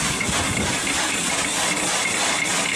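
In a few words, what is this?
machine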